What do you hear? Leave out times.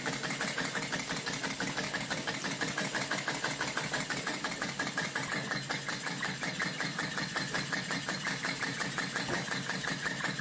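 Working model of Stephenson's steam engine running steadily, with a fast, even mechanical beat.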